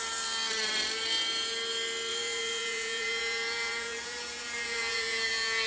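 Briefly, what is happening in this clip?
Voto 21V cordless planer with a brushless motor, running steadily with a high whine, planing wood.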